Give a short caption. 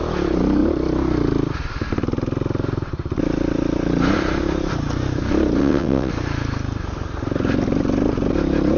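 Kawasaki KLX250S dual-sport motorcycle's single-cylinder four-stroke engine running under way, its revs rising and falling and easing off briefly a few times.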